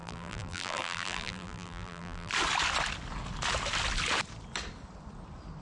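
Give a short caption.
Spade work backfilling a water-filled trench.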